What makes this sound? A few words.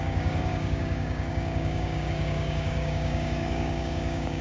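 ATV engine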